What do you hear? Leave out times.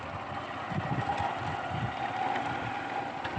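A steady motor drone, like a distant engine.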